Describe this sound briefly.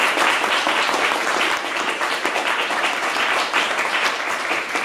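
Audience applauding.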